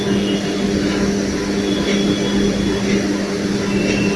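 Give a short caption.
Steady low mechanical hum, unbroken.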